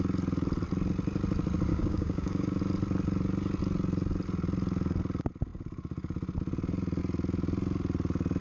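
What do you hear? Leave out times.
Dirt bike engine running under way as the bike is ridden along a dirt trail. The sound is steady, with two brief sudden drops in level.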